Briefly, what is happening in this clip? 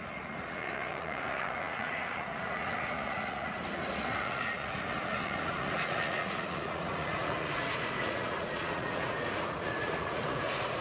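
Airbus A319 jet airliner passing low on final approach.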